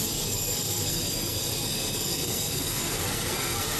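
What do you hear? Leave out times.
Diesel locomotive running along the track, heard from inside its cab: a steady low engine drone mixed with wheel-on-rail noise.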